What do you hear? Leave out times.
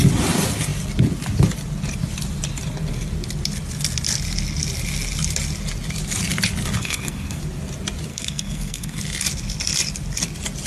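Snap-off utility knife blade scraping and cutting into a bar of soap, a steady crisp crackling as shavings and small cubes crumble off.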